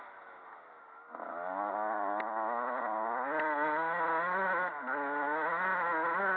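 Motocross bike engine heard from a camera mounted on the bike. It runs low and quiet off the throttle for about a second and a half, then the throttle opens suddenly and it revs hard, its pitch wavering and climbing. It breaks briefly about four and a half seconds in, picks up again, and falls away at the very end.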